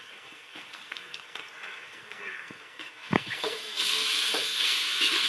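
Wet onion and masala paste being mixed by hand in a large aluminium pot. There is a knock about three seconds in, then a louder steady hissing mix from about three and a half seconds in.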